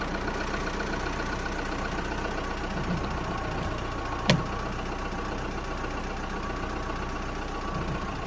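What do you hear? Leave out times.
Car engine running with a steady hum, heard from inside the vehicle, with about five short sharp knocks at irregular intervals.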